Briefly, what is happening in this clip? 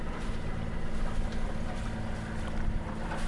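Sailing yacht's inboard engine running steadily with the boat under way: a low, even hum under wind and water noise.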